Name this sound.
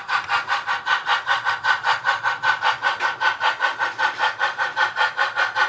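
model locomotive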